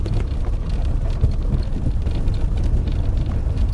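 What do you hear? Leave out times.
In-cabin road and engine rumble of a car driving slowly over a badly potholed road, with scattered knocks and rattles as it jolts over the holes.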